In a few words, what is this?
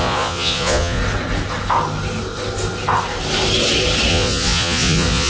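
shower spray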